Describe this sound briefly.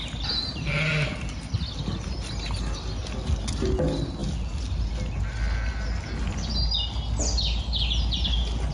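Zwartbles ewes and two small dogs eating sheep feed at a trough, with scattered knocks and crunching from the feeding and an occasional short bleat.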